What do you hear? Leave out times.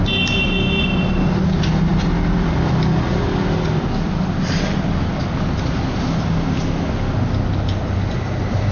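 Steady low engine rumble, like a running vehicle or passing road traffic.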